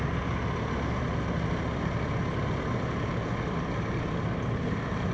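Heavy truck's diesel engine running steadily at low speed, a continuous low rumble.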